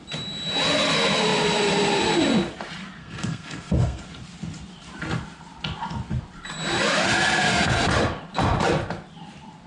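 Cordless drill running into lumber twice, about two seconds each time, its whine dropping in pitch as it slows under load near the end of each run. Sharp knocks of wood and tool handling come in between.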